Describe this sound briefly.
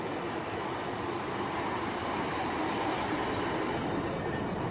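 Class 150 Sprinter diesel multiple unit running into the platform.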